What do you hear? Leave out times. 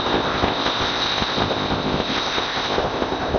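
Freefall wind rushing over a camera's microphone.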